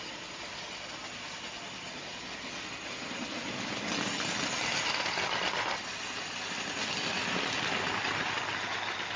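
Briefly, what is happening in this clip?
00 gauge model trains running along sectional track, a continuous rolling rumble.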